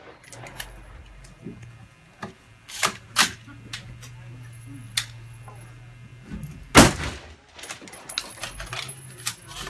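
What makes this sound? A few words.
rifle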